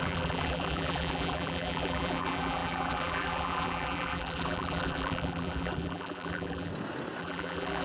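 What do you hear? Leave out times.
Diesel lorry tractor units running and pulling away one after another, with several air horn toots.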